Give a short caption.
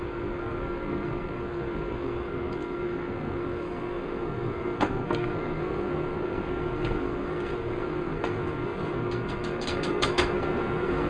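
A steady machine hum with a fainter higher whine, and a few small clicks and knocks, mostly late on.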